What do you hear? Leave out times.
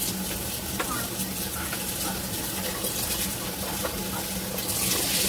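Kitchen tap water running into the sink as cooked pasta is drained and rinsed with cold water.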